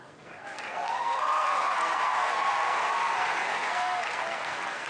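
Large theatre audience applauding and cheering. The applause swells in about a second in, then eases slightly toward the end.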